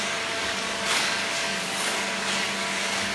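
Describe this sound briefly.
Horizontal hydraulic waste-paper baler and its chain conveyor running.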